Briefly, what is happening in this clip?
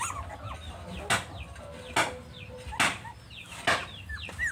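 Domestic chickens clucking with many quick high chirps.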